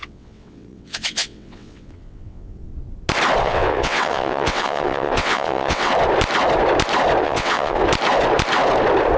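A 9mm pistol firing Herter's 115-grain FMJ rounds in quick succession: about a dozen shots at roughly two a second, starting about three seconds in after a few faint clicks. The shots come evenly with no stoppage, the ammo running 100% reliably.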